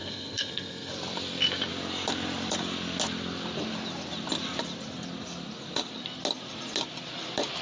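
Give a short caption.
Hand hammer striking a red-hot steel ring, cut from a bearing's inner race, on a post anvil.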